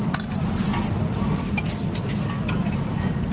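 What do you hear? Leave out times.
Busy street background: a steady low rumble of traffic, with scattered short clicks and clinks of utensils at the food stall.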